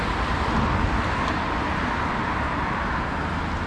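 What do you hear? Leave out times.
Steady city street traffic noise.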